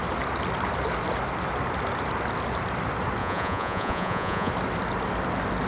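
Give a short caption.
Steady rush of flowing river water over a gravel bank, an even hiss with no breaks.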